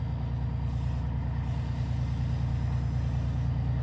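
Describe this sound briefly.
2TE10L diesel locomotive's 10D100 two-stroke opposed-piston diesel engines working under heavy load as it hauls a freight train up a grade: a steady deep drone that grows steadily louder as the locomotive approaches.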